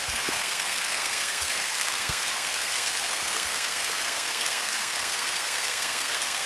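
Small alpine brook running down its steep rocky bed through snow: a steady, even rush of water.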